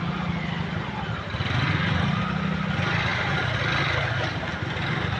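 Motorcycle and scooter engines running as riders come along the track, a steady low engine sound with no single event standing out.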